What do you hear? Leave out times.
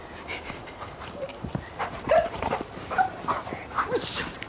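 A golden retriever making short, scattered vocal sounds as it plays and leaps in snow, with light crunching in the snow between them.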